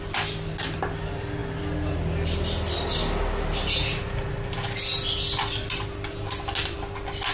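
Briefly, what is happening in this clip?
Scattered light clicks, taps and brief scrapes of hands handling a metal-cased switching power supply on a plywood board, over a steady low hum.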